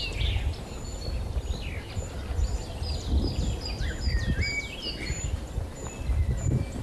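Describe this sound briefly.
Several small songbirds singing and chirping at once, with quick repeated high notes and short trills over a steady outdoor background.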